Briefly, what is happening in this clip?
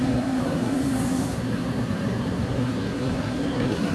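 Cat MH3022 wheeled material handler's diesel engine running with its hydraulics working the boom, a steady hum throughout.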